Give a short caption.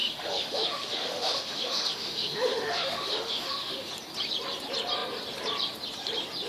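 Many birds chirping continuously and quickly.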